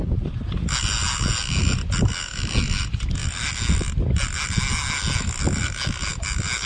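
Large conventional reel being cranked hard, its gears whirring in a steady run with a few brief breaks as line is winched in against a hooked sturgeon on a bent rod. The whirring starts about half a second in, over a constant low rumble.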